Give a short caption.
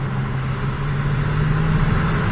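Kawasaki Z1000SX's inline-four engine running under way, its pitch dropping and climbing again several times as the throttle is eased and opened through the bends. Wind and road noise rush steadily underneath.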